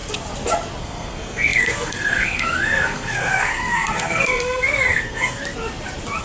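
Yorkiepoo puppies whining: a string of high, wavering squeals that rise and fall in pitch, starting about one and a half seconds in and tailing off near the end, with a few faint clicks.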